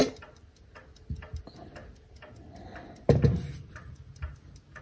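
A running Chelsea ship's strike clock's movement giving quick, even ticking, with a couple of knocks as its brass case is handled. The loudest knock comes about three seconds in.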